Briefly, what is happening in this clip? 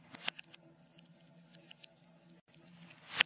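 Wood fire crackling, played backwards.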